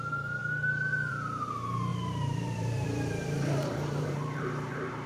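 A siren wail that rises slowly and then falls away, over the steady hum of a child's electric ride-on toy car's drive motors. From about three and a half seconds in, a short chirping sound repeats about twice a second.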